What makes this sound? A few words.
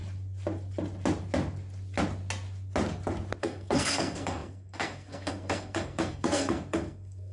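cooking pot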